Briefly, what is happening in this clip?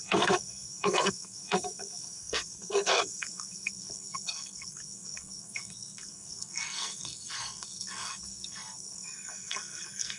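Close-up eating sounds: spicy instant noodles slurped and chewed in quick, sharp bursts, with a spoon working in the tray. Crickets chirr steadily under them.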